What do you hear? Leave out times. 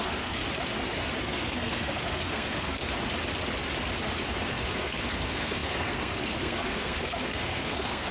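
Steady rain falling, a dense, even patter of drops with no let-up.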